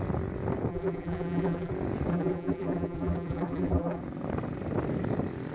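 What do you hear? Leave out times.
Motorcycle engine running steadily while riding over a dirt road, with road rumble and wind on the microphone.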